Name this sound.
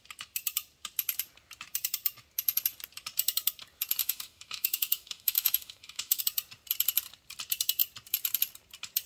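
cable puller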